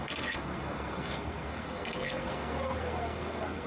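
Camera shutter firing twice, about two seconds apart, each shot a quick double click, over a steady low rumble.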